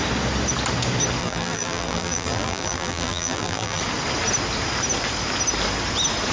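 Outdoor ambience: steady background noise with a faint high chirp repeating evenly about twice a second, likely from an insect or bird, and a few small clicks.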